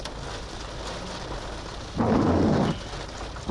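Steady rain from a severe thunderstorm. Near the end come two loud bursts of storm noise about a second apart, each under a second long.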